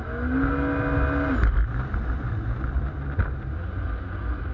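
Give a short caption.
Small boat's engine running at speed over the rush of water and wind, its pitch rising and falling a couple of times as the craft turns past the buoys, with a couple of brief knocks.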